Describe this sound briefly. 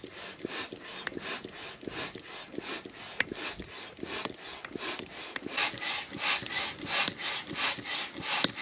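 Hand-operated barrel pump inflating an inflatable tent's air beams through a hose.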